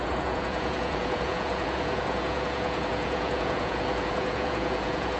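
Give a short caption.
Stanko 6A82III milling machine running steadily, its feed drive moving the table in longitudinal feed, with a steady mechanical hum and a constant whine.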